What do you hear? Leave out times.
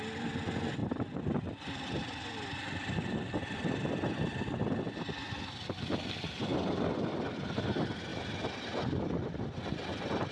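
A Honda motorcycle riding along a road, its engine running steadily under a loud, gusty rush of wind buffeting the microphone.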